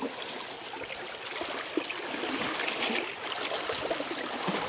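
Lake water lapping and trickling among shoreline boulders, a steady splashy wash that swells slightly partway through.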